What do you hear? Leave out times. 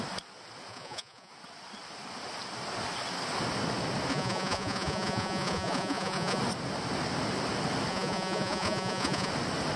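Stream water rushing, a steady even hiss of flowing water.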